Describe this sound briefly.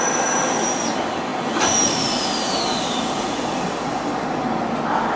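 Yokohama Municipal Subway Blue Line 4000 series train heard from inside the car.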